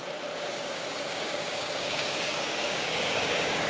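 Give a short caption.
AN8800 diesel railcar running across a steel truss bridge at a distance.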